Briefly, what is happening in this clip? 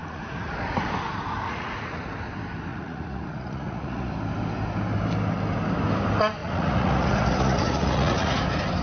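Trucks driving past on a street, their engines running with a steady low drone.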